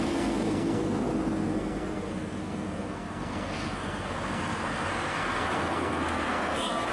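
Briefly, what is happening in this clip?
Intercity coach and heavy dump trucks driving past close by on a highway: engines running and tyre noise, swelling as they come near.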